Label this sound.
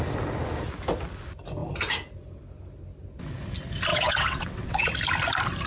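pouring water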